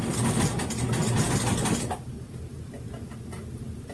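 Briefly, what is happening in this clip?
Domestic sewing machine stitching fabric onto a koozie.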